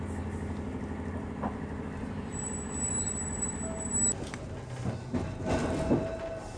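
Heritage tram running along its track, heard from inside the car: a steady low hum of motors and wheels on the rails. A thin high whine sounds for about two seconds before the middle, and knocks and rattles come in the second half.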